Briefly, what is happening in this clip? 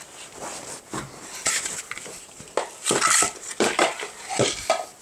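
Dried bittersweet branches crackling and rustling as they are handled and lifted out of a plastic storage tote, with scattered sharp clicks and knocks.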